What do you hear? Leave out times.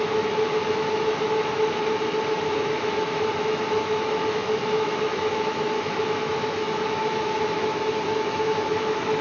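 Steady drone of running industrial machinery.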